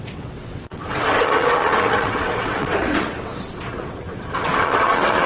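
A felt whiteboard eraser rubbing across the board in two long wiping stretches, the first starting about half a second in and the second near the end.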